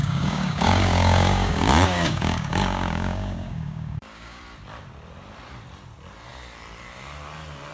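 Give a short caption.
Dirt bike engines running and revving, the pitch rising and falling with repeated throttle blips.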